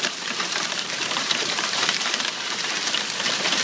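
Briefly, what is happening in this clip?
Hailstorm: small hail and heavy rain pelting a lawn, dead leaves and a concrete walkway, a dense, steady patter of countless small ticks.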